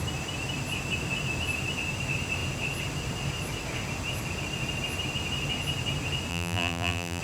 茅埔坑溼地, 南投縣埔里鎮桃米里 - Frogs chirping
Frogs chirping, In Wetland Park
Zoom H2n MS+XY
10 August 2015, 22:56